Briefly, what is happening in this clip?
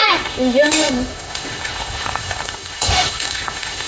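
Puris frying in hot oil in an iron kadhai: a steady sizzle, with scrapes and clinks of a perforated metal slotted spoon against the pan.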